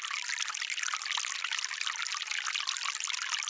Soundscapes > Nature
Small Low Marble Stream Water
creek, river, stream, Water, waterstream